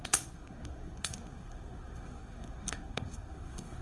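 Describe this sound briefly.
Hard clear plastic case half being pressed and snapped onto an Oppo Find N2 Flip folding phone: about seven scattered sharp plastic clicks and taps.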